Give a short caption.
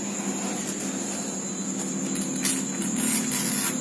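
A young Asian leopard cat hissing in repeated short bursts. Behind it run a steady high-pitched whine and a low hum.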